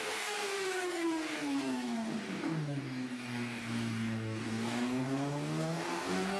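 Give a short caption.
2008 Yamaha R1 inline-four engine with a Graves full race exhaust, run on a dyno.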